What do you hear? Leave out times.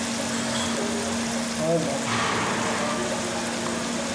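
Tomato and spice masala frying in ghee in a steel kadai, sizzling steadily, with clusters of short metallic clinks and scrapes at intervals and a steady low hum underneath.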